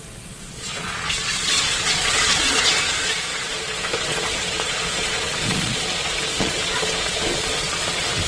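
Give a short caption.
Sliced onions sizzling in hot oil in an aluminium pressure cooker, stirred with a steel ladle. The sizzle swells and eases, with a couple of sharp clinks of the ladle against the pot.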